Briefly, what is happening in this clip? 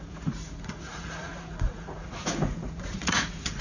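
Fletcher mat cutter's cutting head sliding along its steel guide rail as the blade cuts through mat board.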